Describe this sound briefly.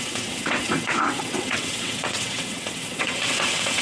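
Sliced onions and green chillies sizzling in hot oil in a wok, just added to fry. A few short knocks and scrapes come as they are stirred with a wooden spatula.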